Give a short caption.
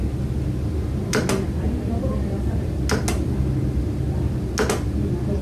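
Plastic button switches on a Talkable 4 switch platform being pressed, each press a sharp click, mostly in quick press-and-release pairs.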